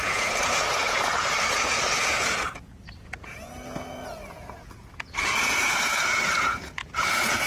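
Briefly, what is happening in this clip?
Small electric gear motors of a remote-control toy wheel loader whirring with a steady high-pitched drone.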